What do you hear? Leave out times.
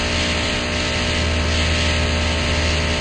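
Steady electrical hum of a bug zapper: a low drone with many overtones, easing down slightly in loudness.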